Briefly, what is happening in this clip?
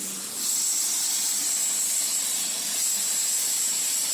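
Ambulance helicopter running on the ground with its rotors turning.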